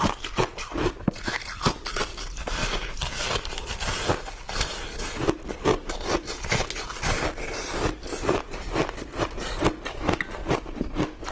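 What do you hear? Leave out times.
A person biting and chewing a block of frosted ice dipped in cola, making dense, rapid crunches.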